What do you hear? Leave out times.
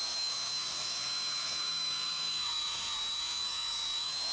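Corded electric drill running at steady speed with a wire wheel brush scrubbing rust off a truck wheel rim: a steady high motor whine over a dense scratching hiss, preparing the wheel for paint.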